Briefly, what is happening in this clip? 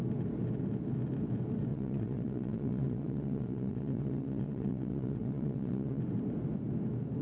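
Steady low cabin noise of an Airbus A330-343 in flight, heard from a passenger seat: the hum of its Rolls-Royce Trent 700 engines blended with rushing airflow, unchanging throughout.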